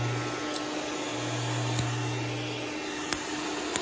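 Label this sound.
hair clipper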